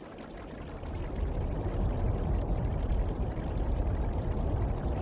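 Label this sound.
water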